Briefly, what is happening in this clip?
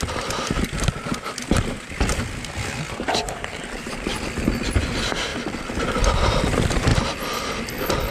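Cube Stereo 170 enduro mountain bike riding down a rough dirt singletrack: tyres rumbling over dirt, rocks and roots, with frequent knocks and rattles from the bike over the bumps and a steady rush of wind on the microphone.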